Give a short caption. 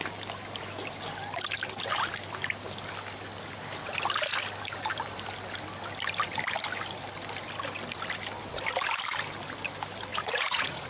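River water lapping and splashing at the bank in short, irregular bursts over a steady low hum.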